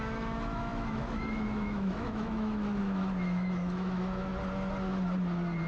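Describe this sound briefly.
Rally car engine heard from inside the cockpit, revving up and down as the car is driven hard along a winding road, its pitch jumping at each of several gear changes.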